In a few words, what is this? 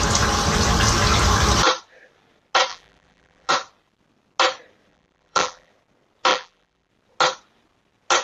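metronome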